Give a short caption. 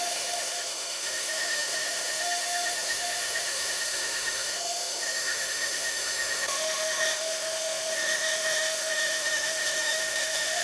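Bandsaw running and ripping through a bark-covered log, a steady whine over the hiss of the blade in the wood.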